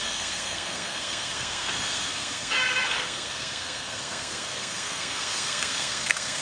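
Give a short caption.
ATR-72 turboprop engine starting up.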